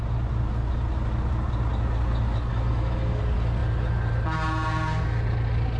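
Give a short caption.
Heavy truck diesel engine running steadily.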